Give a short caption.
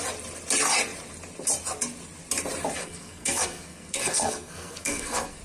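Steel spatula scraping and knocking against a wok as chopped goat fat in spicy masala is stirred.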